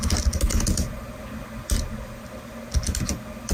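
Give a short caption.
Typing on a computer keyboard.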